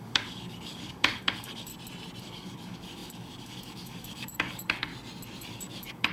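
Chalk writing on a chalkboard: faint scratching strokes with several short, sharp taps of the chalk against the board.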